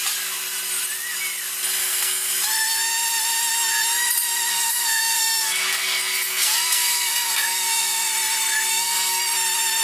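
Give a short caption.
MIG/MAG welding arc on steel pipe, crackling and hissing steadily.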